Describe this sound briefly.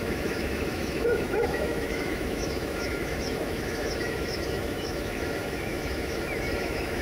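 Birds chirping and calling.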